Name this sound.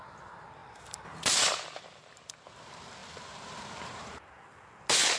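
shotgun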